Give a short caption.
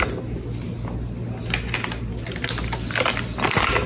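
Stainless steel mesh sieve being tapped and shaken to sift flour into a glass bowl.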